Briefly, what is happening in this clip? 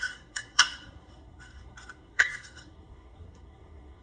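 A metal spoon clinking and scraping against a skillet as sugar and honey are spooned in.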